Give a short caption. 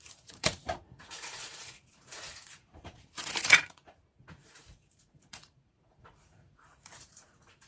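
Clear plastic parts bags rustling and crinkling in bursts as they are handled and set down.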